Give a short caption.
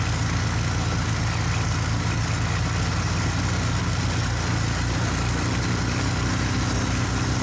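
John Deere 3020 tractor's four-cylinder engine running steadily under load while it pulls a disc harrow through the field.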